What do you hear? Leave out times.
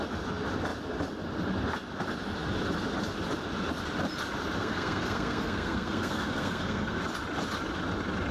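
Passenger train carriages running at speed behind a 060-DA (Sulzer LDE2100) diesel-electric locomotive: a steady rumble, with the wheels clicking irregularly over rail joints, heard from an open carriage window.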